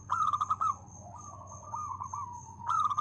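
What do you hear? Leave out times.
Zebra dove (perkutut) cooing.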